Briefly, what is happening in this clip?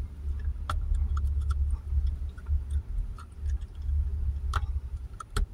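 Small dog chewing a raw broccoli stalk: faint, irregular crunching clicks, a few louder crunches among them, over a low rumble.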